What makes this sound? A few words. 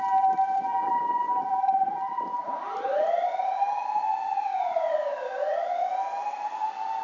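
ambulance siren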